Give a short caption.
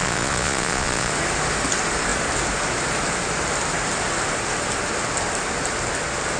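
Steady rain falling, an even hiss with a few faint ticks of drops.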